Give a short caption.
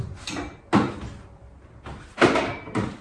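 Metal cutlery being laid out on a table: a series of separate clinks and knocks.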